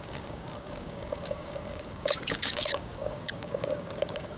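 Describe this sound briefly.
Small scraping and clicking sounds, on and off, from working a homemade wood filler of glue and sawdust into holes in a wooden handle.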